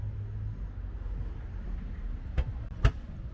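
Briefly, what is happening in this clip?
Low, steady outdoor rumble picked up by a handheld walking camera's microphone.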